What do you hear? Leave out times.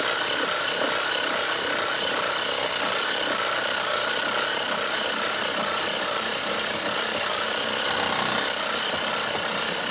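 Milwaukee M12 Fuel brushless Hackzall reciprocating saw with a Diablo carbide-tipped pruning blade cutting through a green rhododendron branch with a push-pull rocking stroke that clears chips from the blade; the motor's whine wavers slightly.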